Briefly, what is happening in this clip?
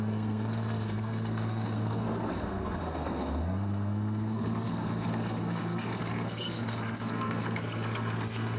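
Komatsu D31P bulldozer's diesel engine running steadily under load.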